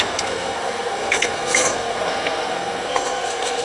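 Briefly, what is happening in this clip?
A metal lathe runs while a grooving tool cuts through thin sheet steel, with small clicks of chips and metal.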